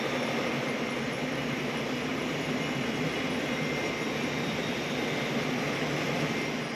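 A drum and bugle corps' drums and cymbals playing a loud, steady roll that smears into a dense wash, with a sharp hit right at the end.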